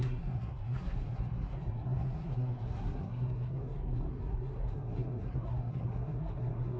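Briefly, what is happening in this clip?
Steady low drone of a large ferry's engines and machinery, with several held hum tones over a rumble, heard toward the ship's stern.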